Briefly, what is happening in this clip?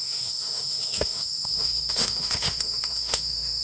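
A steady, high-pitched insect chorus.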